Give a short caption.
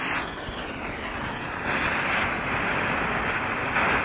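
Several small Camellia flower ground-spinner fireworks burning and spraying sparks, a continuous hissing fizz.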